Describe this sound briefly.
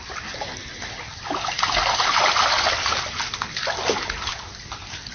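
A small dog running and splashing through shallow creek water.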